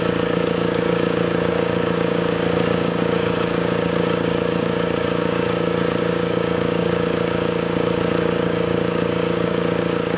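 Volkswagen AHU 1.9-litre TDI four-cylinder turbodiesel, swapped into a VW T25 camper van, idling steadily.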